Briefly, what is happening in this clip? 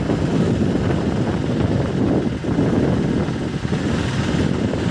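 Steady engine and road noise of a moving passenger vehicle, heard from inside the cabin.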